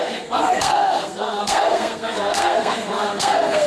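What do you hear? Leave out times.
A crowd of mourners chanting a noha together while beating their chests in unison (matam).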